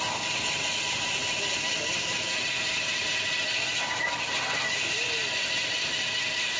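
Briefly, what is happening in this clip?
Manual band-saw kitchen towel roll cutting machine running, its blade cutting paper rolls as they are fed in: a steady, unbroken machine whine over a hiss.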